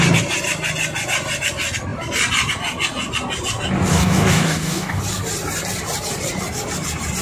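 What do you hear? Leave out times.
An angle grinder whines against the rusted steel body of a 1977 Vespa scooter.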